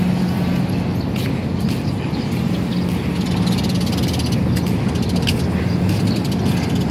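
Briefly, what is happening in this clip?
Roadside street ambience: a steady low hum over a haze of traffic noise, with scattered light clicks.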